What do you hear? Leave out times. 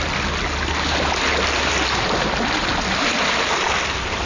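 Small sea waves breaking and washing up a sand-and-pebble shore.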